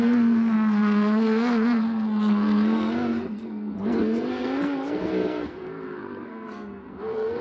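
GT3 race car engines passing on the installation lap. One holds a fairly steady note, then several notes rise in pitch around the middle as cars go by, and another swells past near the end.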